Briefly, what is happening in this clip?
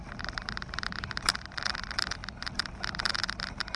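A bicycle rolling over paving stones, rattling and clicking, over street noise.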